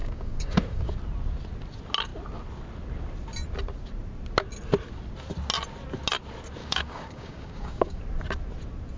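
Metal gas canister used as a rolling pin, clicking and clinking against a wooden board as momo dough is rolled thin. Scattered sharp clinks, some with a short metallic ring, over a low steady rumble.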